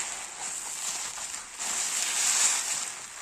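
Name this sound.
sponge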